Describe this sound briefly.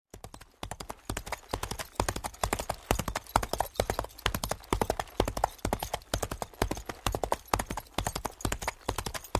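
Hoofbeats of a galloping hoofed animal.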